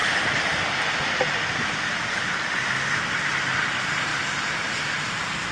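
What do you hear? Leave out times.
A vehicle passing on a wet road.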